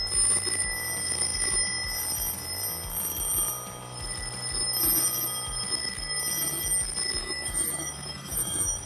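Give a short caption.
Twin metal bell domes of a telephone ringer ringing continuously, rattled very fast by the vibrating rubber diaphragm of an aquarium air pump rigged to them.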